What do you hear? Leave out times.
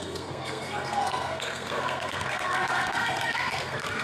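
Live basketball play on a hardwood gym court: a basketball bouncing on the floor amid voices calling out from players and spectators, over a steady low hum.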